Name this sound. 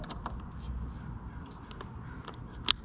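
impact driver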